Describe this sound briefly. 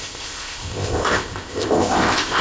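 Wrapping paper being torn and crumpled as a gift box is unwrapped, an irregular run of sharp crackles and rips.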